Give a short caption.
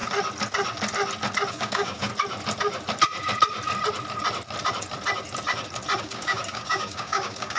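Old horizontal stationary diesel engine with a large flywheel running under way, with a steady, quick, regular beat.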